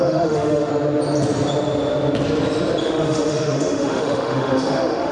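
Echoing sound of an indoor futsal game: the ball thudding on the hard court and off players' feet, with players' voices reverberating through the hall.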